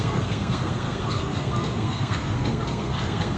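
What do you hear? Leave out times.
Birds calling.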